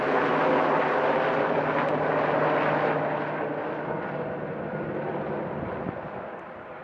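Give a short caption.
UH-60 Black Hawk helicopter passing overhead.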